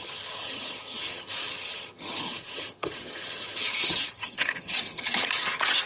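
Hands handling paper: a steady dry rubbing hiss of paper sliding and being pressed down, then louder crisp crackling rustles near the end as a book page is turned.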